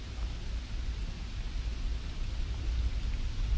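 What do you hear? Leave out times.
Steady hissing noise with a low rumble underneath, unchanging throughout.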